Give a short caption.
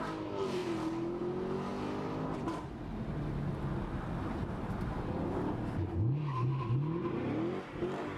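Chevrolet Camaro SS's V8 engine heard from inside the cabin, revving hard with its pitch rising and falling again and again as the car is driven aggressively through the gears.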